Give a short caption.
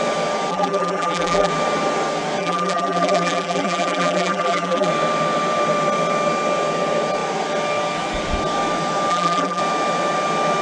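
Hand-held hair dryer running steadily, blowing wet poured acrylic paint across a canvas: an even rush of air with a thin steady whine from the motor.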